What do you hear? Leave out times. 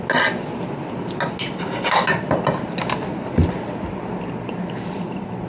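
Metal cutlery clinking and scraping against plates and bowls during a meal, with irregular sharp clinks spread through.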